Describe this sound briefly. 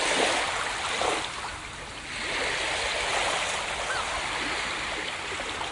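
Ocean surf: waves washing onto a shore.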